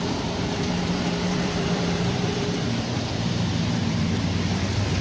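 Heavy rain falling on the road and pavement, a steady hiss, with a faint low hum underneath.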